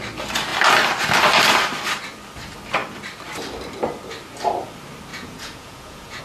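A burst of rustling for about a second and a half, then a few light clicks and taps as eggs and a small ceramic bowl are handled on a wooden table.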